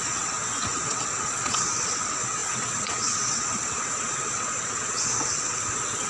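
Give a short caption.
Forest insects (crickets or cicadas) keep up a steady shrill chorus.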